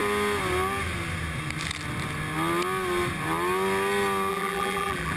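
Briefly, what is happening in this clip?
1974 Rupp Nitro snowmobile's two-stroke engine racing at high revs.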